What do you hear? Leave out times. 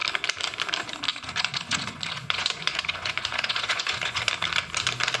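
Bamboo massage sticks clicking and tapping in a rapid, continuous patter as they work over the body.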